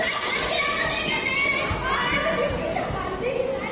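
Children's voices speaking and calling out as they act in a stage skit.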